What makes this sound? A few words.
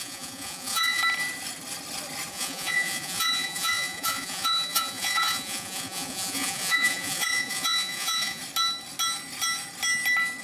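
hammer on anvil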